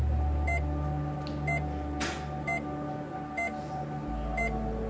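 Hospital patient monitor beeping steadily, a short high beep about once a second, over soft sustained low chords that change about four seconds in.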